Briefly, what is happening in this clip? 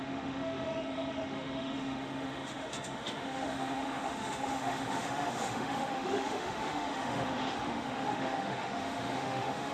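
Interior running sound of a JR East E231-1000 series commuter train under way: a steady electric traction hum with rolling wheel and rail noise.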